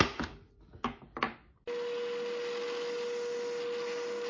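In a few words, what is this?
drill press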